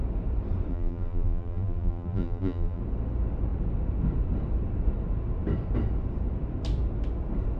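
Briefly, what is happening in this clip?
E231-series electric commuter train running into a station, heard from inside the driver's cab: a steady rumble of wheels and running gear with scattered clicks over the rail joints.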